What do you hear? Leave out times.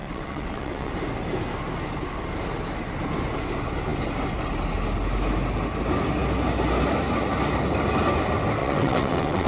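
Steam traction engine running along the road, growing steadily louder as it comes closer.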